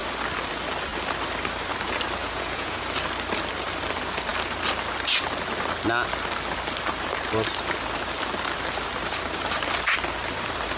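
A knife blade scraping and tearing into the fibrous leaf sheath of an abaca stalk, with two short, sharp rasps about five seconds apart, over a steady background hiss. This is the blade lifting the outer strips that are pulled off for abaca fibre.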